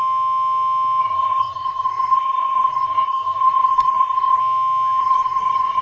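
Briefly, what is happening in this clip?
Midland weather alert radio sounding the NOAA Weather Radio warning alarm tone, a single steady 1050 Hz beep held unbroken, the alert that a tornado warning has been issued.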